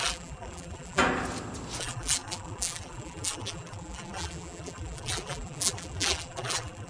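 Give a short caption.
Irregular shoe scuffs and short, sharp clicks and knocks: footsteps on a concrete floor and hands taking hold of a bare steel go-kart frame.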